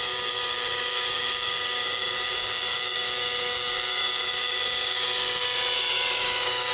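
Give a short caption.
Align T-Rex 600 nitro RC helicopter in forward flight: its O.S. 55 glow engine and rotors run at a steady high pitch.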